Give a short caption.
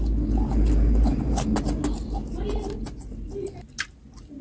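Close-miked chewing and biting of raw guava: wet mouth sounds broken by many sharp crunches as the firm fruit is bitten into and chewed.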